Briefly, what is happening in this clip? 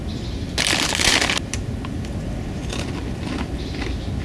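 Plastic snack bag of puffed rice crinkling as it is handled.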